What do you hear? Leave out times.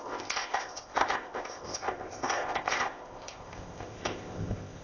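Steel lifting chains rattling and clinking as they are hooked onto a compressor for an engine-hoist lift.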